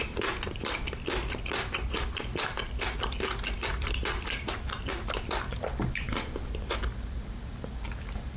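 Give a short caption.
Close-miked chewing of spicy tteokbokki rice cakes, made up of many small mouth clicks.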